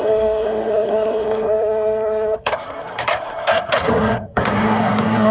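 Fax machine running: a steady two-note whine, broken about halfway through by a run of mechanical clicks and clatter, then settling into a lower steady hum for the last second.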